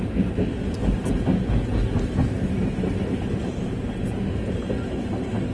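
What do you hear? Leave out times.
Freight train of empty tank cars rolling past, its wheels clicking steadily over the rail joints, heard from inside a car.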